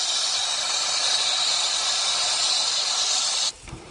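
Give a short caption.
Brazing torch flame hissing steadily as it heats a copper refrigerant line at a condenser's service valve.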